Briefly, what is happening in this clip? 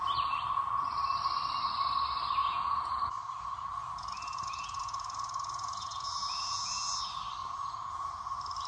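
Chorus of 17-year periodical cicadas: a steady, unbroken drone from many insects calling at once.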